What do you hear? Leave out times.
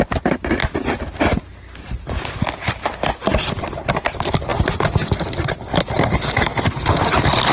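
Hands opening a small cardboard blind box and tearing and crinkling the packaging inside: a scatter of clicks and snaps.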